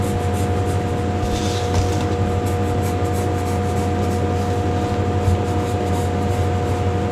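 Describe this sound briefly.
A No. 2 wooden pencil drawing on paper over a clipboard: soft, irregular scratching of short sketching strokes. A steady low electrical hum runs underneath.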